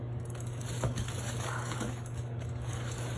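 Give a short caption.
Plastic air-column bubble wrap and a thin foam sheet crinkling and rustling as they are handled, with scattered small crackles, over a steady low hum.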